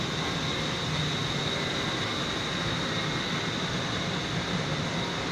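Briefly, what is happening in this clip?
Steady production-line machinery in a chlorinated polyethylene plant workshop.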